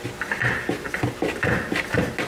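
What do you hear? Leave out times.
A new oil filter being spun by hand onto a Polaris Sportsman 500 ATV engine: a run of irregular light clicks and scrapes as the canister is threaded on.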